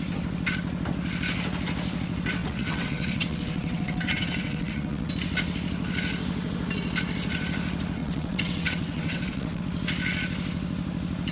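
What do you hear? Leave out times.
Volvo crawler excavator's diesel engine running steadily under load while its bucket scrapes and crunches soil on a slope face.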